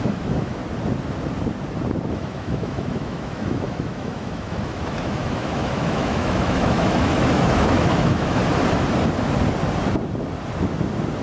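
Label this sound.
waterfall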